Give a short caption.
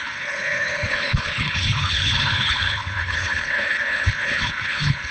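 Angle grinder running with its abrasive disc against a steel knife blade, grinding the blade. The motor whine is steady while the grinding noise swells and drops several times as the disc is pressed on and eased off, with a few short knocks.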